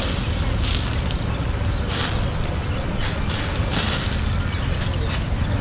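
Fat dripping from a hang-roasting whole chicken onto hot embers, giving faint hissing sizzles in short spurts every second or so, over a low rumble.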